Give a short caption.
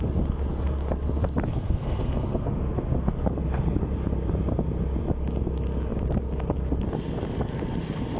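Motorcycle under way: engine running with wind buffeting the microphone and tyre noise on a wet road.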